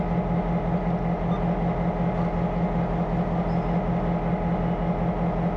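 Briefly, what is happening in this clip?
EMD F-unit diesel locomotives idling steadily, their two-stroke 567 V16 engines giving an even, unchanging drone, with a couple of sharp clicks.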